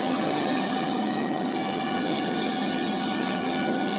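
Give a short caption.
The six brushed motors and propellers of a Super Mini X6 130 mm micro hexacopter in flight: a steady buzzing whine that holds an even pitch.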